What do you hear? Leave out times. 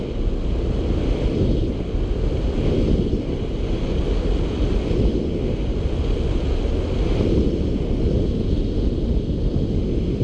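Wind buffeting the microphone of a camera riding on a moving bicycle.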